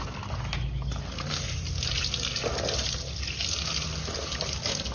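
Water running and splashing steadily over plastic toy vehicles as they are rinsed, with a few small knocks.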